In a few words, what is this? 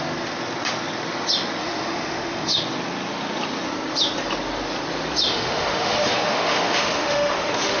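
bird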